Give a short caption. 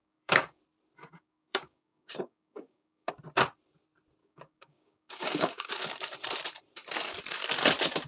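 Metal food tins and glass jars set down one after another into a clear plastic storage bin: a long string of sharp knocks and clinks.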